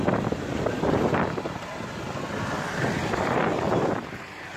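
Off-road 4x4 engine running hard as the truck ploughs through deep loose sand, with wind buffeting the microphone.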